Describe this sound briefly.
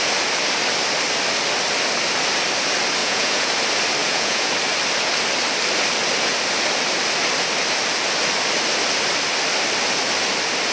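Whitewater pouring over a river ledge and churning in the hole below: a steady, hissing rush of water that does not change.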